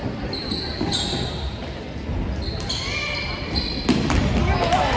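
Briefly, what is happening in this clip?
Basketball bouncing on a gym floor during play, with voices of players and spectators echoing around the hall.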